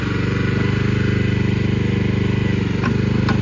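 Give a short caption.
The gas engine of a Central Machinery towable backhoe running at a steady speed while the boom and bucket are worked, with a few sharp knocks.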